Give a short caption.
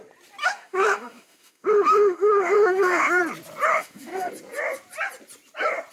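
Dogs barking in quick repeated strings.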